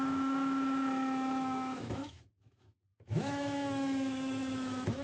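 Bosch GSB 120-LI 12 V cordless hammer drill in hammer mode, boring an 8 mm carbide-tipped masonry bit into a ceramic brick. The motor runs at a steady pitch and winds down about two seconds in, then starts again about a second later and winds down near the end. The bit goes through the brick without effort.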